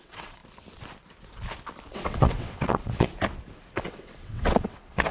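Hikers' footsteps crunching through dry fallen leaves and icy patches on a mountain trail, in irregular steps that get louder about one and a half seconds in.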